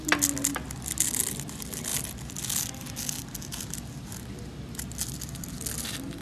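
Crisp, flaky filo pastry layers crackling and crunching as a fork and knife cut down through them, a steady run of small sharp crackles.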